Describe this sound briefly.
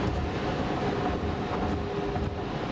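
Steady road and wind noise inside a 2010 Toyota Camry's cabin at about 70 mph on the interstate, with a faint steady hum, as semi trucks overtake in the next lane.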